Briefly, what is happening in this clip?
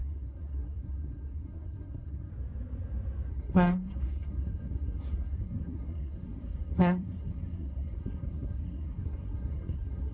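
A bus runs with a steady low rumble while its horn toots.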